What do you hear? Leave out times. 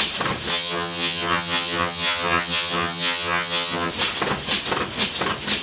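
Large model oscillating (wobbler) steam engine running on about 20 psi of compressed air.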